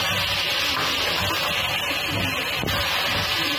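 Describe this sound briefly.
Chopped onions sizzling in hot ghee with ginger-garlic paste, freshly added to the pan and stirred with a spatula that scrapes the pan.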